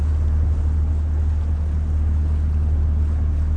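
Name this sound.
ship engine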